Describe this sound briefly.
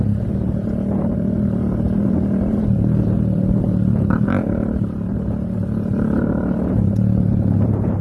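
Motorcycle engine running on a rough dirt track, its pitch rising and falling as the throttle is opened and closed, with a few short knocks from the bumpy ground.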